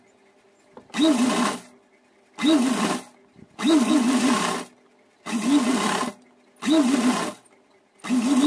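Sewing machine stitching a lace border onto the edge of a stiffened fabric skirt. It runs in about seven short spurts, each under a second long, roughly every second and a half.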